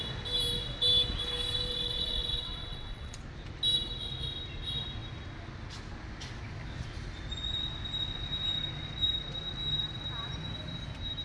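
Caged Chinese hwamei singing: high clear whistled phrases, then one long held whistle in the second half, over a steady low background rumble.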